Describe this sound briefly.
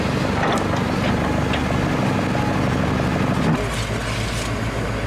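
Diesel engines of tracked hydraulic excavators running steadily as they dig through snow and rubble.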